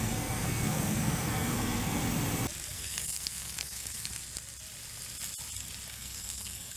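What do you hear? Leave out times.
Pork belly sizzling as it grills, first on a portable camp grill pan.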